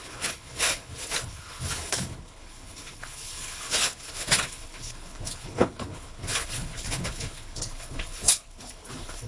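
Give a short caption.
Masonry work: a steel trowel clinking and scraping against concrete blocks and mortar as blocks are handled and laid. The work makes a run of sharp taps and scrapes.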